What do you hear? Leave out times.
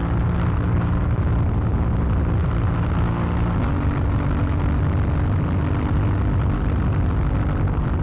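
KTM 790 Duke's parallel-twin engine through its stock exhaust, running at steady road speed. The engine note holds level for stretches and steps to a new pitch several times as the throttle and gears change.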